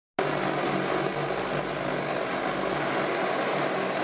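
Pre-war Hähnel No. 43 pressurised gasoline blowtorch burning, a steady rushing hiss with a low hum. It starts after a short silent break just after the start.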